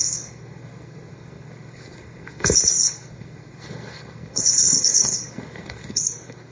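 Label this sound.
toy ball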